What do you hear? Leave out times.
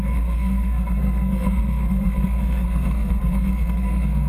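A sailing yacht's inboard engine running at a steady speed while the boat motors along, with the rush of water along the hull. The low rumble is loud and unchanging.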